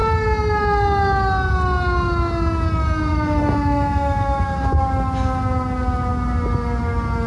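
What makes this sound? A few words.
siren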